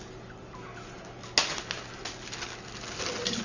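A single sharp click about one and a half seconds in. Near the end, pumpkin seeds are poured from a plastic bag into a plastic blender jar: a dense rattle of small hard pieces, with the bag crinkling.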